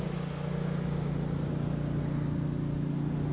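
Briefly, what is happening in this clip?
Pressure washer running steadily: a constant motor hum under the hiss of the high-pressure water jet spraying against the side of a pickup truck.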